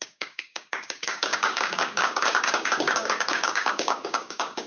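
A small audience applauding: a few scattered claps build within the first second into steady, dense clapping.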